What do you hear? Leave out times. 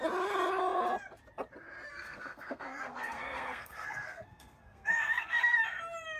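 Several roosters crowing again and again, the crows often overlapping, with clucking between them.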